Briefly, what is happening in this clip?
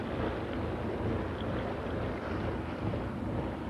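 Steady noise aboard a motor boat under way: a low engine drone and water washing along the hull, with wind buffeting the microphone.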